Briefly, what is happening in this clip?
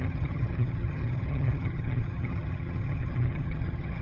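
A couple of small splashes as a fish is let go into the water.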